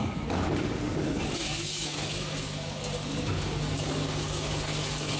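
Automatic screw bagging machine with boxing device running: mechanical clatter with a click about half a second in, then a hiss and a steady hum that come in about one and a half seconds in, the hum stopping near the end.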